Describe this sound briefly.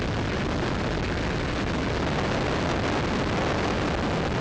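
Steady wind rush over the microphone of a moving motorcycle, mixed with engine and road noise, loud and heaviest in the low end.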